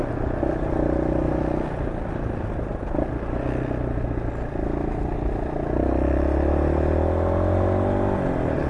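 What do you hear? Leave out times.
Honda SL230's single-cylinder four-stroke engine running through an aftermarket muffler on a re-jetted carburettor (main jet 130, pilot jet 38) while the bike is ridden. Engine speed rises and falls in steps with the throttle.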